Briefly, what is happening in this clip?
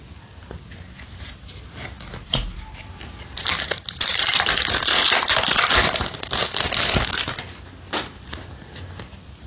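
Foil Yu-Gi-Oh! booster pack wrapper crinkling as it is torn open.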